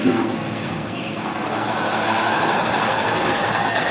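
White stork clattering its bill: a rapid, steady rattle that starts about a second in and lasts about three seconds, after a few sharp knocks.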